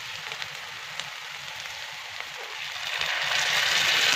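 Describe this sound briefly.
Chopped onions and garlic paste frying in oil in a nonstick pan.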